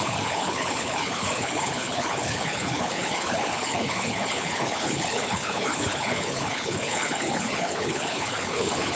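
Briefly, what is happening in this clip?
Steady rushing of a river, an even wash of water noise without a break, with a faint high steady whine above it.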